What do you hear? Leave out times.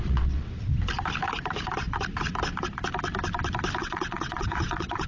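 Hot water poured from a stainless-steel saucepan into a mug.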